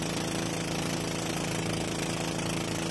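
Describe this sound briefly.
Motorized outrigger boat (bangka) engine running steadily at speed, loud and rattling, over the rush and splash of water along the hull.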